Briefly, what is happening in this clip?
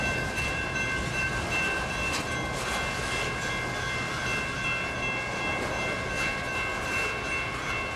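Railroad crossing warning bells ringing steadily while the tail end of a freight train, a string of covered hopper cars, rolls through the crossing and rumbles away.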